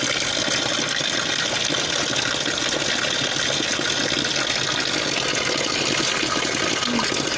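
Mineral spring water running steadily from a spout in a stone wall and splashing below it.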